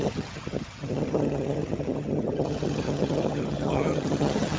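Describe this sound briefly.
Wind buffeting the microphone in uneven gusts over the wash of small waves lapping at the shoreline.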